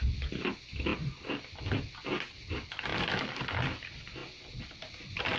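Rippled Lay's potato chip crunching as it is chewed: a run of sharp, crisp crunches, about two or three a second.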